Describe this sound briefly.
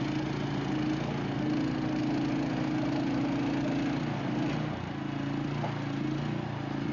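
Honda HSS1332ATD two-stage snowblower running steadily under load, its single-cylinder engine driving the auger and impeller as they clear and throw wet snow.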